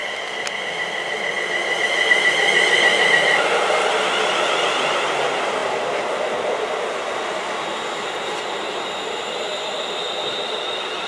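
ScotRail Class 380 electric multiple unit running into the platform. Its traction motors whine in two steady high tones that grow louder, then drop in pitch about three and a half seconds in as the front passes. The whine goes on under the rumble of the wheels as the carriages roll by.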